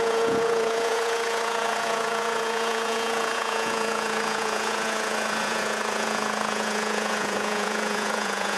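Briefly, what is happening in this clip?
Helitrike microlight helicopter's engine and contra-rotating rotors running loud and steady.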